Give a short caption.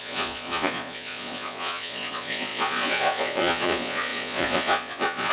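Tap water running and splashing into a Yamada carbon steel wok in a stainless steel sink, with the wok knocking and clattering against the sink.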